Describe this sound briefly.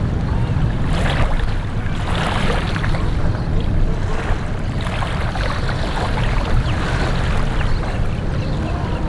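Wind buffeting the microphone over the wash of sea water and small waves.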